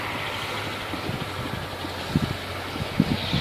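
An engine idling steadily in the background, a low even hum, with a few faint soft thumps in the second half.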